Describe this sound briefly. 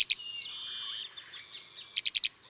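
Green bee-eaters calling.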